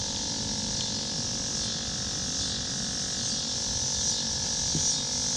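Steady outdoor background: a constant high hiss and a steady hum over a low rumble, with no distinct event.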